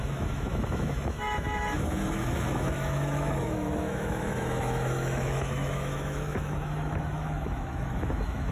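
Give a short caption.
Ford F-150 pickup engines running and revving as the trucks drive side by side, heard from inside one truck's cabin.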